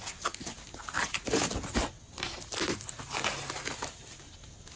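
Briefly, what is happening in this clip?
Glossy slime being kneaded, folded and stretched by hand. It gives irregular bursts of sticky crackling and sharp clicks, with short quiet pauses between handfuls.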